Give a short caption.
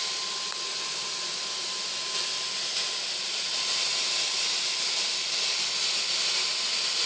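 Steady hiss of a multi-jet brass burner's small blue flames, burning HHO gas diluted with compressed air and hexane under pressure.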